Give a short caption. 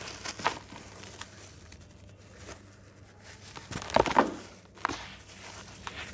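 Hands crumbling a water-soaked gritty red slab.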